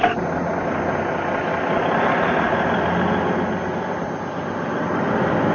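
Vehicle engine running steadily, with a fairly even level that dips slightly a little past the middle.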